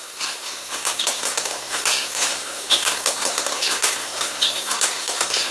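LEGO Great Ball Contraption module running: small plastic balls rattle and click against the plastic parts as the mechanism moves them, with a sharp click about once a second.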